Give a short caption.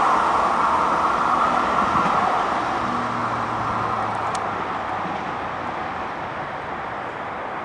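A Trenitalia ETR 104 'Pop' electric multiple unit passes through the station without stopping.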